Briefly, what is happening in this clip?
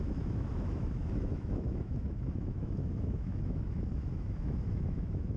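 Wind buffeting the microphone of a skier's camera during a fast run down a groomed piste, mixed with the hiss of skis on the snow.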